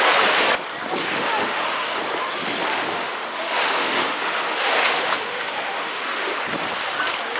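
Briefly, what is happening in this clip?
Small waves lapping in shallow lake water, with wind on the microphone; the noise rises and falls in surges.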